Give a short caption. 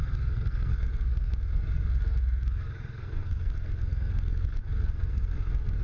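ATV engine running as it drives along, heavily buffeted by wind on the microphone.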